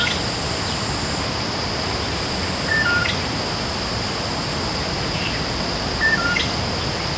桃米巷, 桃米里, Taiwan - Birds call
Birds singing, Traffic Sound
Zoom H2n MS+XY
Puli Township, 桃米巷11-3號, 13 August 2015